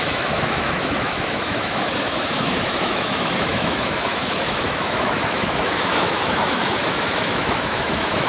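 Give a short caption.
Waterfall plunging into its pool: a steady rush of falling water.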